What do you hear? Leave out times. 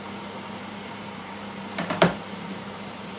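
Steady hum and rush of a kitchen range hood extractor fan.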